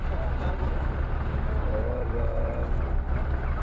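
Outdoor market background: a steady low rumble with faint voices talking in the distance about halfway through.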